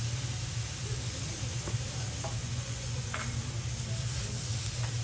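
Vegetables and butter sizzling steadily on a hot teppanyaki steel griddle, with a few faint clicks of a metal spatula against the plate, over a constant low hum.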